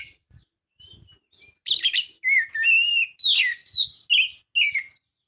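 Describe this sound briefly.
Oriental magpie-robin (kacer) singing.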